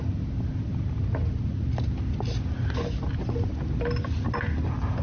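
Hydraulic floor jack being pumped to lift the car at its jacking point: a series of irregular clicks and knocks from the jack over a steady low background hum.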